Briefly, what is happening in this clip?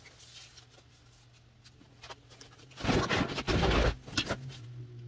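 Hard plastic storage totes being pulled off a stack, slid and set down.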